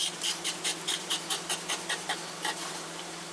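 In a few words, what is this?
scissors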